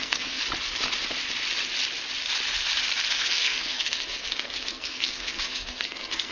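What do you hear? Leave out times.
Trek full-suspension mountain bike's knobby tyres rolling over dry fallen leaves on a dirt trail.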